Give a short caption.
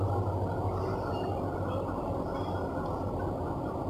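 A steady low mechanical rumble with a hum, like a running motor or machine.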